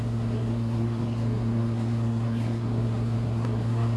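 A steady low hum with an even hiss over it: the room's constant background noise. A few faint ticks come near the end as the small plastic mic receiver is handled.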